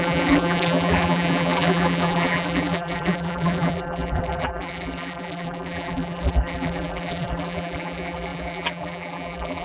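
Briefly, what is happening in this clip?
Class 387 Electrostar electric multiple unit passing along the platform: wheels clicking over the rail joints with a faint steady whine.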